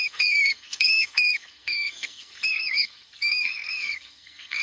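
Bat squeaking: a quick series of short, high-pitched chirps, about ten of them, each with a small dip and rise in pitch.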